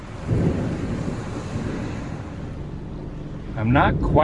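Thunderstorm: steady rain hiss with a deep rumble of the storm that comes in about half a second in and keeps going.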